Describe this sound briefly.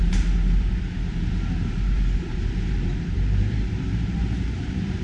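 Outdoor traffic rumble.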